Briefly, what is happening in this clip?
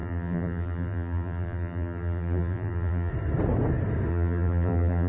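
Diesel freight locomotives hauling a double-stack container train as they approach.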